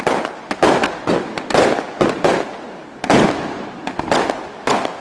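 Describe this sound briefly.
Fireworks display going off in a dense barrage.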